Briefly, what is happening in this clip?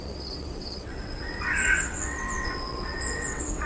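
Elk calling.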